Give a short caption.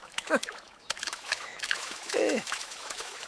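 River water splashing and sloshing around a floating stick, with a few short falling grunt-like voice sounds.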